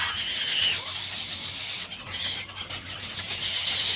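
Egret nestlings begging in the nest: a thin, rapid, high-pitched chatter.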